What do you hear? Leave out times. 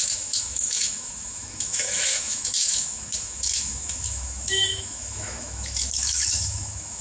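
Pot of tomato rasam simmering on the stove, giving soft, irregular bubbling and popping at the surface, over a faint steady high whine.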